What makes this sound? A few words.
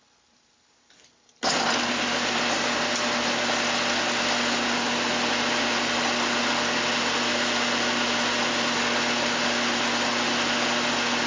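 metal lathe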